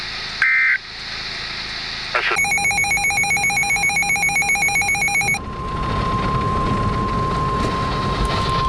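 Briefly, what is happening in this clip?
NOAA Weather Radio alert tones from a Midland weather radio's speaker. Three short data bursts.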